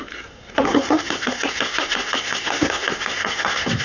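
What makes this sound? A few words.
washing drills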